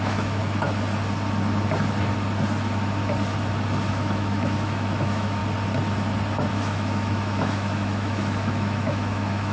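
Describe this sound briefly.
A wooden spoon stirring cooked pasta in a frying pan, with light knocks and scrapes against the pan now and then, over a steady low hum.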